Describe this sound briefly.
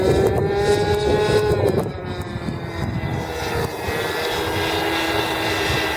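Scratch-built radio-controlled model airplane flying overhead, its motor and propeller giving a steady buzzing drone.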